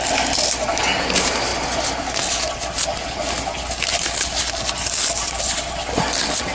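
Thin stamped newsprint being torn by hand, a run of short, irregular ripping and crinkling crackles.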